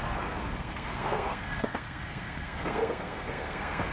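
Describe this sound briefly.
Hummer H1 running as the truck crawls slowly past close by over loose dirt, a steady engine rumble.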